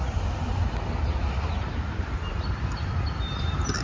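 Outdoor ambience with a steady low rumble and a few faint, short bird chirps.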